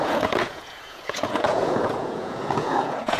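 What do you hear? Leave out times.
Skateboard wheels rolling over concrete in three passes, each swelling and fading.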